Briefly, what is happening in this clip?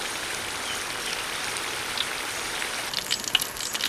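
Tarantulas, with garlic, chilli and spring onion, deep-frying in a wok of hot oil.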